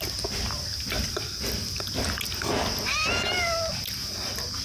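A kitten meows once, a short call with a falling pitch about three seconds in. Small scattered clicks come as it nibbles at a slice of cucumber held out to it.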